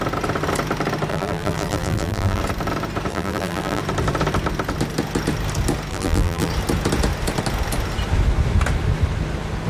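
Cockpit sheet winch ratcheting as a line is winched in: a fast, even run of pawl clicks. Near the end the clicking stops and a steady low hum takes over.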